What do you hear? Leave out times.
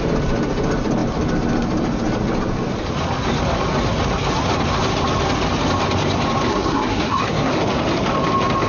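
Steam traction engine running, with a steady rapid mechanical clatter from its motion and gearing.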